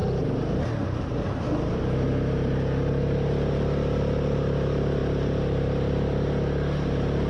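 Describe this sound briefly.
Craftsman riding lawn mower's engine running as the custom mud mower drives across rough ground, with the engine note shifting a few times.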